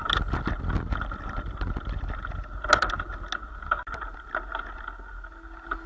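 Mountain bike riding over a rough, stony dirt track: low wind rumble on the microphone with constant rattles and knocks as the bike and its mounted camera jolt over the stones.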